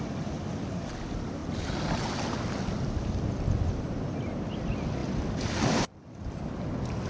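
Small waves lapping at a shallow lagoon shore under wind buffeting the microphone, a steady rushing noise with low rumble. It swells about a third of the way in, builds again, then cuts out abruptly for a moment about two-thirds through.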